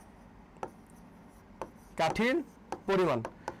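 A pen tapping against a writing board as it writes: a few small, sharp taps, one about a second in, another near two seconds and one near the end.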